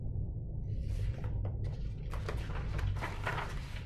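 Paper pages of a picture book rustling and flapping as they are flipped through by hand, starting about half a second in.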